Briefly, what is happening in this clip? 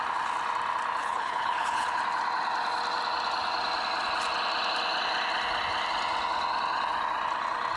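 Radio-controlled Peterbilt logging truck model driving: a steady mechanical running sound with a whine whose pitch wavers up and down with speed.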